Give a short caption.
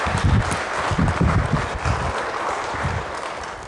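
A congregation applauding.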